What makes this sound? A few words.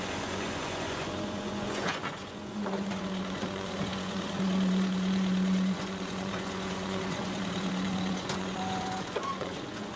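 backhoe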